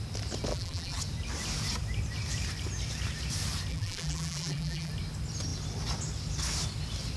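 Gloved hand raking and scooping through loose potting soil mixed with perlite: a series of short, soft rustling swishes over a steady low outdoor rumble.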